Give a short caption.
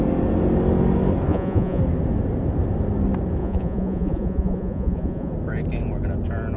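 Cadillac CTS-V's V8 heard from inside the cabin on track, its note rising under acceleration and falling off again several times, over a steady low drone of road noise.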